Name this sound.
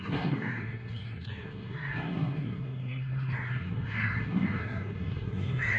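crow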